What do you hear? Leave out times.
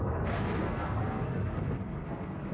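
Thunder.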